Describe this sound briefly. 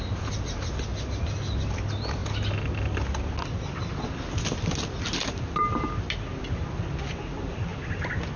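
Irregular clicks, knocks and rustling of vegetable preparation: a knife cutting and scraping white bitter gourd over a wooden chopping board, and hands handling leafy greens in a woven bamboo basket. A few knocks stand out louder than the rest.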